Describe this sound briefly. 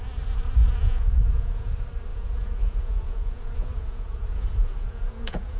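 Honey bees buzzing around an open hive box, a steady hum, with a low gusty rumble of wind on the microphone.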